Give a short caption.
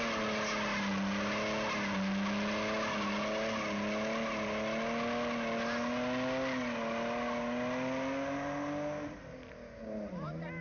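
A BMW 325's straight-six engine held at high revs through a burnout, the revs wavering a little, over the loud hiss and squeal of spinning rear tyres.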